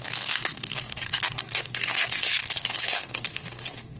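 Foil wrapper of a hockey card pack crinkling and crackling as it is torn open and crumpled by hand; the crackling stops about three seconds in.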